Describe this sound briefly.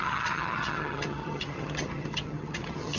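Toyota MR2's 4A-GE four-cylinder engine running steadily at low revs, heard from inside the cabin, with a run of light, irregular clicks over it.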